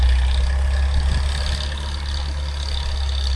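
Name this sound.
car engine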